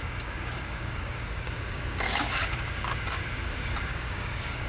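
Steady low hum throughout, with a brief rustling scrape about two seconds in and a faint click a second later, like handling noise as the camera is moved.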